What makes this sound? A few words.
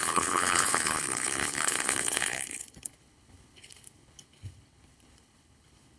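balloon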